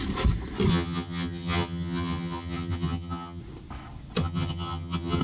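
Scissors cutting through cushioned vinyl shelf liner: a run of faint, irregular snips and scratchy rustles of the liner being handled.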